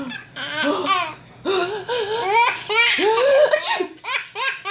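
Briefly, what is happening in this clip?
Infant laughing in repeated fits of belly laughter at an adult's fake sneezes, with a few short, sharp sneeze bursts in between.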